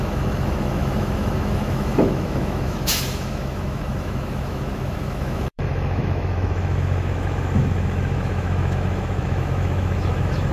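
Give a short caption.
Diesel engine of a truck-mounted crane running steadily while it lifts and swings a fishing boat out over the water.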